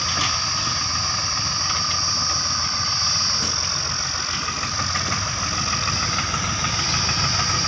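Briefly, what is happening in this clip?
Swaraj 744 FE tractor's three-cylinder diesel engine running steadily with a loaded trolley hitched, over a steady high-pitched whine.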